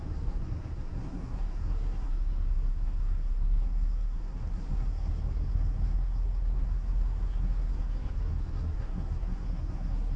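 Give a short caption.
Steady low engine drone and road noise inside a city bus as it drives slowly through town.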